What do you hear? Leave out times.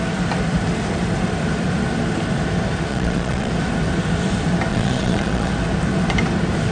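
A black plastic ladle knocking lightly against a metal pot a few times while pork and chicken livers are stirred in simmering adobo, over a steady low hum.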